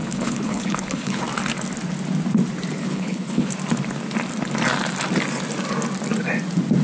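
A serving spoon scooping potatoes and meat in rice gravy from a pan onto a plate: soft wet slops with small clicks and knocks of the spoon, two sharper knocks about two and a half seconds in and near the end, over a faint steady hum.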